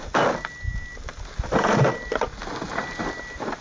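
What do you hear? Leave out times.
Rustling of a plastic sack and knocking of gear as things are rummaged through and lifted out of a car trunk.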